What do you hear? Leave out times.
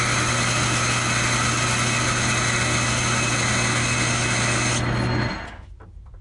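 Logan 10-inch lathe running steadily while a tool turns a brass bar.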